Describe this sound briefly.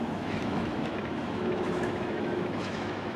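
JR 205 series 5000-subseries electric train at the platform, a steady mechanical hum as it gets under way after its doors have closed.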